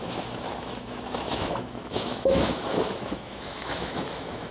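Thin waterproof nylon backpack rain cover rustling as it is handled and stretched over a backpack, with a few small clicks and one sharp knock about two and a half seconds in.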